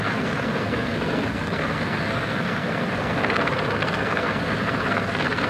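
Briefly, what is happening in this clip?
Large helicopter hovering low, its rotor and turbine engines running with a steady, even noise and a low hum.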